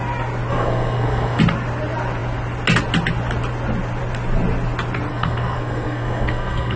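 Typing on a computer keyboard: scattered, irregular keystrokes, with a few louder clicks around one and a half to three seconds in, over a steady low hum.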